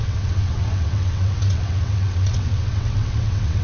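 Two computer mouse clicks a little under a second apart, over a steady low hum.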